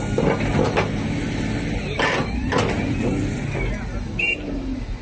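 Heavy diesel engine running steadily, with several sharp knocks and clanks over it, as a rock-laden dump truck is shoved into a levee breach.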